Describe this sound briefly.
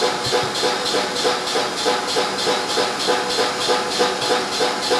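A machine running steadily.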